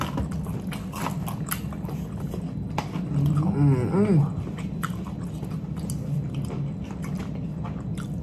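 Close-up chewing and crunching of breaded fried chicken livers, many small crisp crunches in an uneven run. A short hummed voice sound comes about three and a half seconds in, over a steady low hum.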